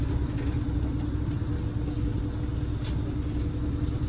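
Boat's engine running steadily under way: a loud, even low rumble with a constant hum.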